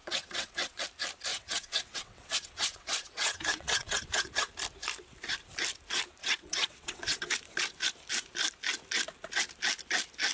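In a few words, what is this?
fish scaling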